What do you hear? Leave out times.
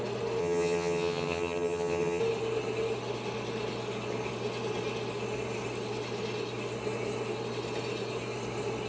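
Sunnen honing machine running with a steady motor hum as its hone mandrel spins.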